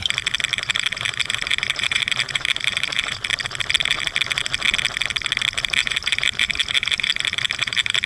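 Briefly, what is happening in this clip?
Underwater sound picked up by a camera riding the line behind a muskie lure as it is retrieved: water rushing past with fast, dense clicking and rattling.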